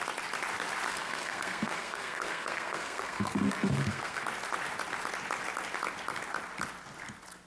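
Audience applause: many hands clapping, starting at once and thinning out near the end. A short voice is heard about halfway through.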